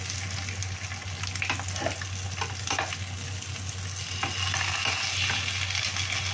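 Pork chops sizzling in hot oil in a frying pan, a steady hiss with scattered sharp pops and spatters. Occasional clicks and scrapes come from metal tongs turning the chops in the pan.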